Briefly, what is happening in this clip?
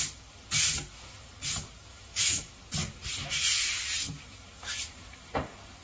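Hands sliding and rubbing over quarter hides of Ponte Wax waxed leather as they are rolled up and smoothed flat.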